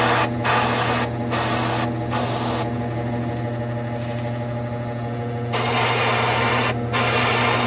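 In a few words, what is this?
airbrush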